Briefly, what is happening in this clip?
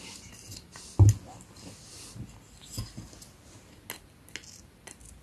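Scattered light clicks and knocks as a kitten bites and bats a wooden wand toy.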